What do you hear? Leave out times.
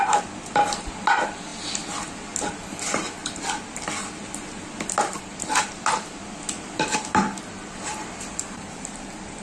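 A utensil scraping and knocking against the inside of a metal kadai, in irregular strokes, as thick kheer (rice pudding) is scraped out into a bowl. Several of the knocks ring briefly like metal.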